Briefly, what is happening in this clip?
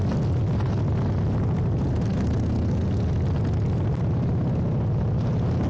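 Harley-Davidson motorcycle engine running loudly while the bike rides along in traffic, with wind noise on the microphone.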